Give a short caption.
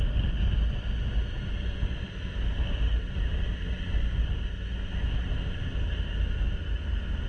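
Motorcycle riding noise: wind rushing over the camera microphone.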